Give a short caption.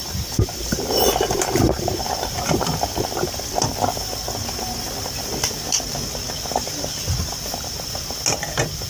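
Sweet andrasay dough deep-frying in hot oil in a metal karahi.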